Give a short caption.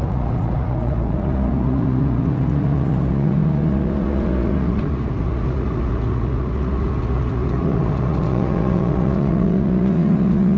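Volkswagen Golf 7 GTI TCR's turbocharged 2.0-litre four-cylinder engine heard from inside the car, its pitch falling and rising several times as the car slows and accelerates through the gears.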